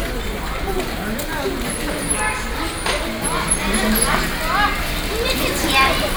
Ji'nan Road, Shanghai - Walking on the street
Walking on the street, About to be completely demolished the old community, Binaural recordings, Zoom H6+ Soundman OKM II